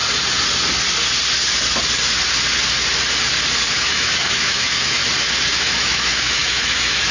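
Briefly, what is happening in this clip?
Pork loin sizzling as it browns in olive oil in a pan, the searing stage before it is braised in milk.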